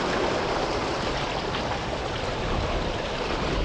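Sea washing against shore rocks with wind buffeting the microphone, a steady rushing noise; the wind rumble grows stronger near the end.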